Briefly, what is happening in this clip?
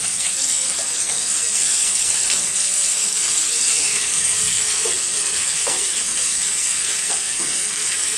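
Onions frying in mustard oil and ghee in a steel kadai, a steady sizzle as marinated chicken pieces are dropped in. A few light clicks of a spoon against a steel bowl.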